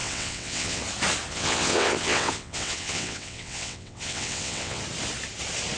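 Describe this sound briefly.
Plastic trash bags rustling and crinkling as they are handled and shifted in a metal dumpster.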